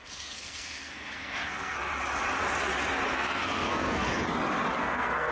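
A motor vehicle driving past: its noise grows louder to a peak about four seconds in, then fades away.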